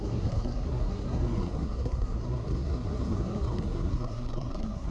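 Triumph Street Triple 675's inline three-cylinder engine running steadily at highway cruising speed, mixed with a steady rush of wind.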